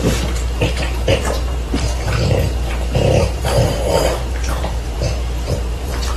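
French bulldogs eating strands of cooked spaghetti from a hand: soft, irregular chewing and mouth noises, busiest in the middle.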